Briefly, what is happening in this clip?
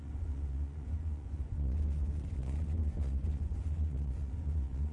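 Inside a Tatra T3SUCS tram running along the line: a loud, steady low rumble of the car rolling on its rails, with a faint steady hum over it.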